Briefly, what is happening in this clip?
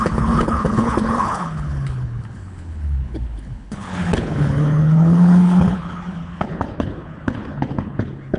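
Ford Escort Cosworth rally car's turbocharged four-cylinder idling with a low rumble at the tailpipe.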